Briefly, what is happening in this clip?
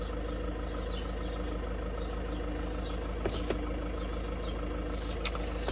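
A steady low mechanical hum, engine-like.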